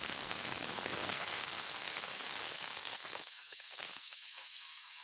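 A loud, steady hiss that starts suddenly, with a few faint scrapes coming through about halfway in.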